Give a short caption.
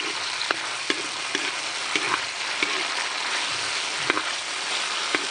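Vegetable strips and sauce sizzling in oil in a steel wok as a ladle stirs them.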